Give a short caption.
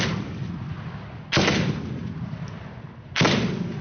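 Six-shot revolving 40mm grenade launcher being fired in quick succession, with its grenades exploding downrange.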